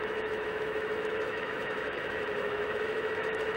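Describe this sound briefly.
Hydraulic pump of a Wedico CAT 345D LME RC excavator giving a steady whine while the boom moves.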